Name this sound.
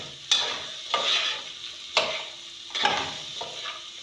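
stirring pot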